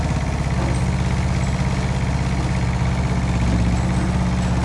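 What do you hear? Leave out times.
Mini excavator's diesel engine idling steadily.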